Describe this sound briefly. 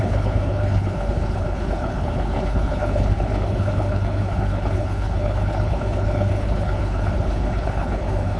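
1979 International Transtar 4200 dump truck's diesel engine idling steadily while the raised dump bed is lowered.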